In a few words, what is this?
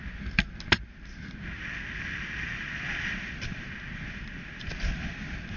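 skis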